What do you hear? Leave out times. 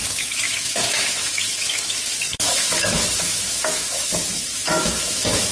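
Chopped onion, garlic and chilli sizzling in hot oil in a non-stick pan, with a steady hiss.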